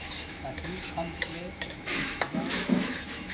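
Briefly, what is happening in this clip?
Kitchen utensils stirring, scraping and clinking against metal pans and bowls, as a run of irregular clicks and knocks over a steady low hum.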